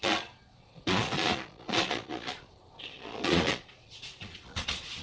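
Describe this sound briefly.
Kitchen clatter: a run of knocks and bangs from doors and things being handled.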